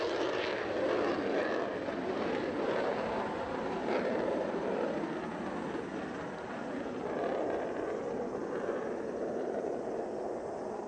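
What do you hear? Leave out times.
Mitsubishi F-2 fighter's single F110 turbofan on a low approach.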